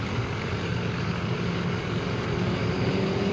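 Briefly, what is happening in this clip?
Ford 6.0L Power Stroke V8 turbo-diesel in a 2005 F-350, idling steadily.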